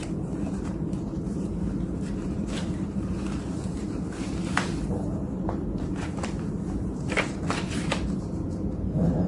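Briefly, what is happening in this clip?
Paper pages of a ring-bound handmade journal being turned and handled, with a few soft, scattered rustles and flicks.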